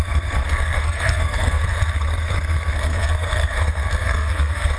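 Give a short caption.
Rushing wind buffeting the microphone of a handlebar-mounted camera on a road bike descending at high speed: a loud, steady, deep rumble with a hiss above it.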